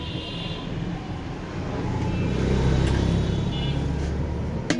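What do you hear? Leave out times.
Street traffic.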